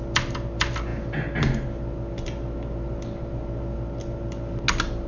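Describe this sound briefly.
Irregular clicks and key presses on a computer keyboard, about a dozen spread unevenly, over a steady hum.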